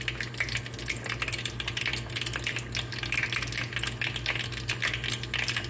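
Meatballs deep-frying in hot oil in a small pot: a dense, rapid crackling and popping that begins abruptly a moment in. A steady low hum runs underneath.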